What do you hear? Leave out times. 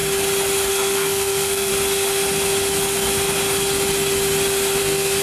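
Electric dog-grooming machine running steadily through a hose worked over a Tibetan Mastiff's thick coat: a constant motor whine and rush of air.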